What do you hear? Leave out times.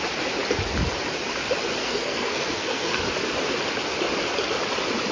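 Flash-flood water rushing steadily down a swollen stream channel, muddy and fast after heavy rain upstream.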